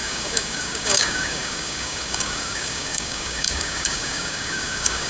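A string of sharp close clicks and knocks, the loudest about half a second in, over faint honking from a distant flock of geese.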